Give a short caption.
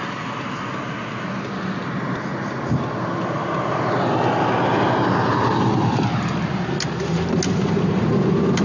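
A 2003 Toyota Camry's engine and road noise heard from inside the cabin while driving.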